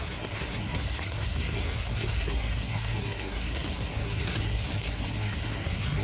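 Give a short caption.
Steady rush of flowing, pouring water.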